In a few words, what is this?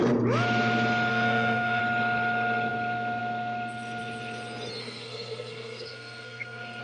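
table saw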